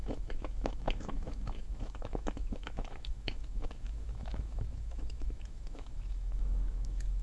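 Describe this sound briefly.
Close-miked eating of chocolate-coated marshmallow sweets: bites and chewing, full of short wet clicks and small crackles, with no talk.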